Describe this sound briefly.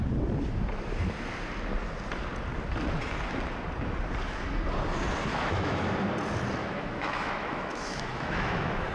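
Ice hockey skates scraping and gliding on rink ice, with wind rushing over the microphone as the wearer skates and scattered thuds and knocks of play.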